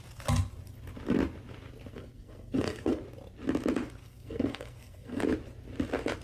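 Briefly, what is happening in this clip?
A thin sheet of carbonated ice topped with powdery frost being bitten and chewed.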